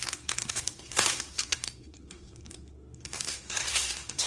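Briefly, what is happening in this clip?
Small plastic zip bags of diamond painting drills crinkling and rustling as they are handled and laid out in rows.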